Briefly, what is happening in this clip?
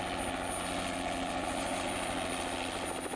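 Bell 206 JetRanger helicopter approaching and coming in to land: the steady beat of its two-bladed main rotor grows louder as it nears.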